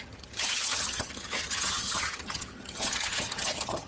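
Clear plastic sleeve of a clear stamp set crinkling as it is handled, in a run of irregular crackles.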